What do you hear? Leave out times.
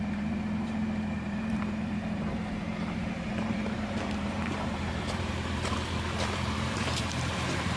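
Nissan GT-R's 3.8-litre twin-turbo V6 idling steadily, with the bonnet open.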